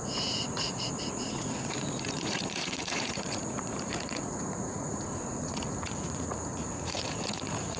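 Insects chirring in a steady, high, continuous tone, with scattered sharp clicks, the loudest about three seconds in.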